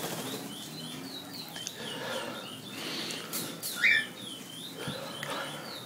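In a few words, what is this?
bird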